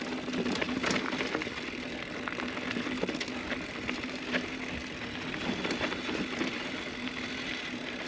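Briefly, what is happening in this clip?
Mountain bike descending a loose dirt trail: tyres crunching over dirt and rocks, with frequent clicks and knocks from the bike rattling over bumps and a steady low hum underneath.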